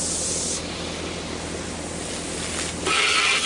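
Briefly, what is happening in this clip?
Pressure washer running, its jet spraying onto the steel fireplace base to rinse off the rust remover.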